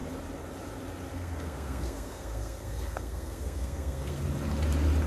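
Silicone spatula stirring mayonnaise and herbs in a glass bowl, with a low steady hum underneath that grows louder in the second half.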